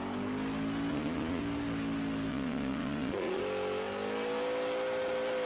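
632 cubic inch big-block V8 in a Chevrolet 454 SS pickup running hard at steady high revs. About three seconds in, the engine note jumps abruptly to much higher revs, climbs a little and holds there, as during a burnout.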